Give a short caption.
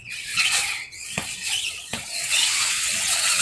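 Hard breath blown into a balloon stretched over the neck of a plastic bottle, inflating the balloon inside the bottle: a breathy hiss with short thin squeaks. It comes as a short blow, a brief break.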